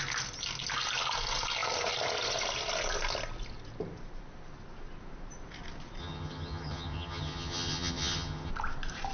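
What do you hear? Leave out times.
Water splashing and dripping in a glass bowl as apples are rubbed and washed by hand.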